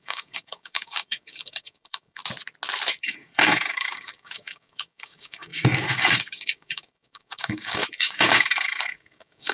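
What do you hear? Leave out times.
A shiny trading-card pack wrapper being torn open and crinkled by hand, in irregular rustling bursts with a few sharper tears.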